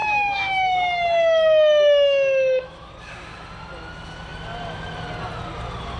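Emergency vehicle siren sounding a long falling wail that cuts off abruptly about two and a half seconds in. After it stops, a fainter siren keeps wailing slowly up and down.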